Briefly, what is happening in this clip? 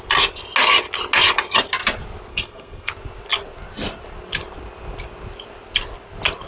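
Mukbang eating sounds on a clip-on microphone: frequent sharp clicks and clinks of cutlery and dishes as food is handled, with chewing, over a faint steady hum.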